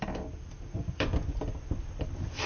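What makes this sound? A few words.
spoon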